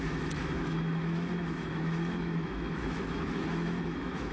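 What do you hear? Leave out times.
Race car engine under load, heard from inside the cockpit.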